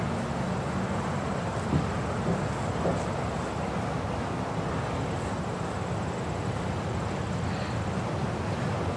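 Steady outdoor background noise, mostly a low rumble with a hiss over it, with a few soft knocks about one and a half to two and a half seconds in.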